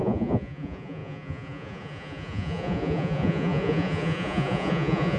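SR U class 2-6-0 steam locomotive moving off slowly: two short exhaust chuffs just after the start, then a steady hiss of steam from its open cylinder drain cocks that grows louder about three seconds in.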